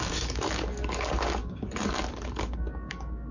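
Clear plastic packaging crinkling as it is handled around a small PVC collect binder. One long stretch of crinkling, then a shorter one, dying down near the end with a faint click.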